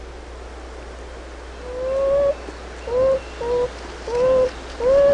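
A coypu (nutria) calling: five short pitched calls, each rising slightly in pitch, starting about two seconds in, with the last one the longest. A faint steady hiss and hum lies under them.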